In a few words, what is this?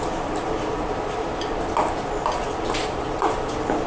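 spoon and bowl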